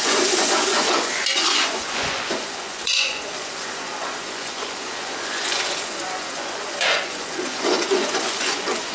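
Metal spatula stirring and scraping a thick, wet tomato-and-yogurt masala in an aluminium pot, the mix sizzling steadily. Three sharp clinks of metal against the pot stand out, the loudest about three seconds in.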